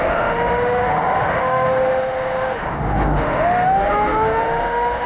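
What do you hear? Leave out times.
Tractor engine and hydraulic system working a forestry felling grapple head.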